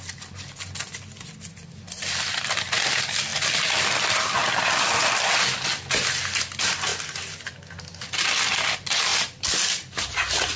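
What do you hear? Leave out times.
Kitchen preparation sounds: stretches of rustling and scraping.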